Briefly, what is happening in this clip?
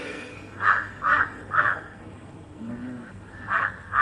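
Electric hand mixer whipping thick ground urad dal batter to make it frothy.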